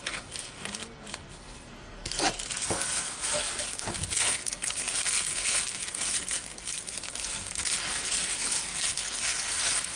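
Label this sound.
spoon and bowl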